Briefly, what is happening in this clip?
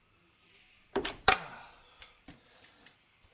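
A long wrench breaking loose the quick-change diff's fill plug, which always seems to tighten itself up.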